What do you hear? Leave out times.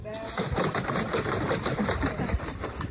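A dog pawing and digging at the water in a shallow plastic kiddie pool.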